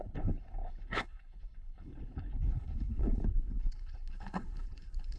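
Underwater sound around a diver's camera: a low rumble of water movement, with scattered clicks and knocks, one sharp click about a second in.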